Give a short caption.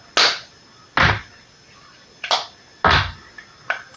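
Small plastic toy pieces set down one after another on a tabletop: a string of about eight sharp, uneven clacks.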